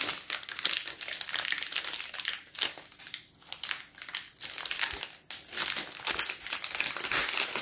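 Clear plastic packaging crinkling as it is handled and pulled open, in a continuous run of irregular crackles.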